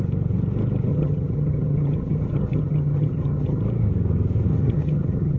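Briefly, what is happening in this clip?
Bajaj Dominar 250's single-cylinder engine running as the motorcycle is ridden.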